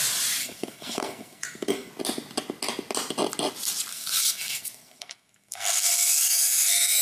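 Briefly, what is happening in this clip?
Craft knife blade scraping charred laminate flooring in short, irregular strokes.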